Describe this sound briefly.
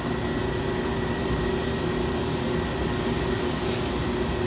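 Steady hum of running ventilation machinery.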